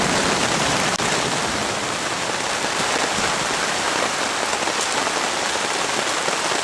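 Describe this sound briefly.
Heavy rain falling steadily on lake water, a continuous hiss.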